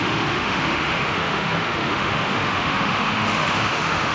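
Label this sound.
traffic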